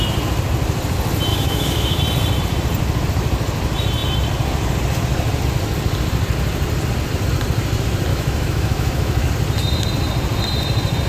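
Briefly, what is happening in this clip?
Motorcycle engine running in slow, stop-and-go traffic, a steady low rumble mixed with the hum of the surrounding cars.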